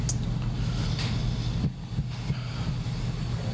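A loud, steady low hum with a rumbling background noise and no speech.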